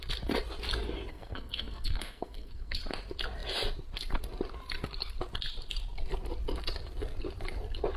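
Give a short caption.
Close-miked eating of braised fish with chopsticks.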